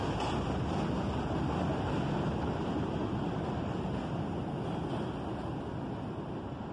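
A G train of R68A subway cars leaving the elevated station, with a loud rumble of steel wheels on rail and a few clacks at the start, fading as it goes. Near the end a steady low hum comes in.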